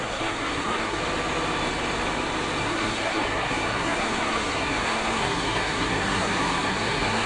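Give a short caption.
Fendt 1167 Vario MT tracked tractor's diesel engine running steadily under load while pulling a deep subsoiling ripper, with the rubber track running gear rolling along.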